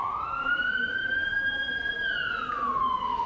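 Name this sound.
siren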